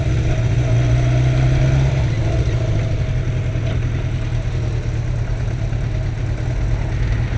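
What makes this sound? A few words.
motorcycle engine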